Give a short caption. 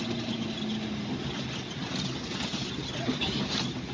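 Steady road and engine noise inside a moving van, with indistinct talk from passengers in the cabin.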